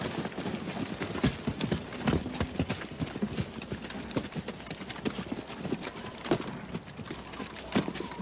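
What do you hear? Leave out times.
Battle soundtrack: a dense, irregular clatter and crackle with several sharp single cracks like rifle shots.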